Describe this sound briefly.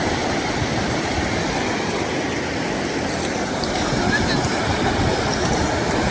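Steady rush of surf washing on the shore.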